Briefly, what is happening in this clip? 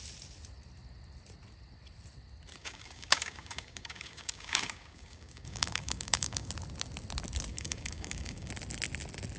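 Night insects trilling steadily, with scattered faint clicks and crackles.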